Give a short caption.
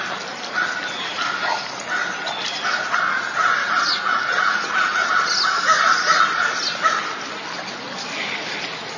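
Golden tiger gnawing a meaty bone, with short wet cracks and crunches as its teeth work the bone.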